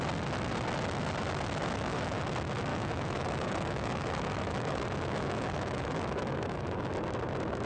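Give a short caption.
Falcon 9 first stage's nine Merlin 1D engines firing during ascent: a steady, dense rumble and hiss.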